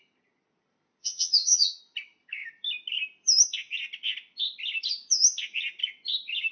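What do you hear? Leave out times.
Mongolian lark singing.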